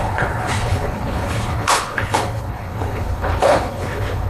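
Hard plastic side skirt extensions being handled and pressed into place, giving several short knocks and taps, the loudest about three and a half seconds in, over a low steady hum.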